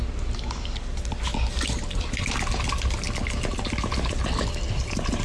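Dog licking close to the microphone: a steady run of wet clicks and smacks.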